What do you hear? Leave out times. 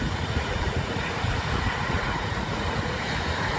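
Blue Angels F/A-18 Hornets taxiing, their twin General Electric F404 turbofan engines running.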